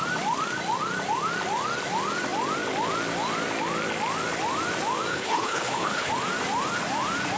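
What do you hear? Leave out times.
Ambulance siren in a fast yelp.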